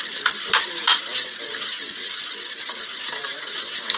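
Roulette ball rolling around the track of a spinning roulette wheel, a steady whirring rattle. A few sharp clicks come in the first second.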